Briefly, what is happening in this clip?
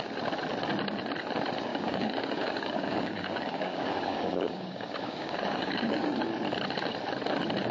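Battery-powered Plarail Thomas toy train running, heard from on board: a steady whir of the small motor and gears, with frequent clicks and rattles as the wheels roll over the plastic track joints.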